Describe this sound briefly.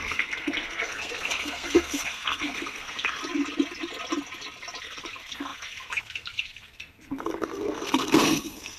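Water sloshing and swishing as a bowl scoops soaked paddy out of a tub of water. Later, wet paddy grains pour from a perforated bowl into an aluminium pot.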